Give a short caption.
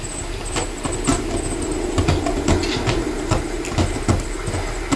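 Kittens' paws and claws tapping and scratching on cat towers: faint scattered light taps.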